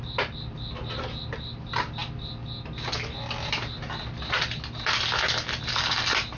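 Clear plastic packaging being handled: scattered clicks and snaps of a plastic accessory tray, then, from about two and a half seconds in, dense crinkling of a clear plastic bag as an action figure is worked out of it. A faint, high, even chirp repeats about five times a second through the first half.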